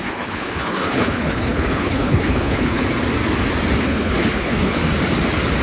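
Storm waves surging in and washing over a flooded seafront promenade: a continuous rushing of surf and water with a heavy low rumble and wind buffeting the phone microphone, swelling over the first couple of seconds, with one brief thump about two seconds in.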